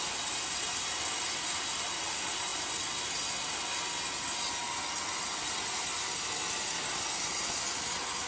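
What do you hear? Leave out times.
Band sawmill blade ripping lengthwise through a long coconut-palm (glugu) log.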